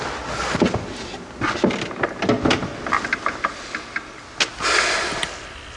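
Scattered sharp knocks and clicks, with a quick run of light ticks about two and a half seconds in and a short hissing rush about four and a half seconds in.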